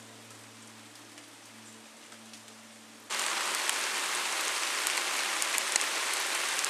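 Steady rain falling, an even hiss full of sharp drop ticks, which starts suddenly about three seconds in; before that only a faint low hum is heard.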